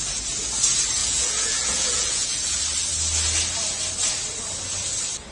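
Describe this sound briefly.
A steady loud hiss over a low rumble.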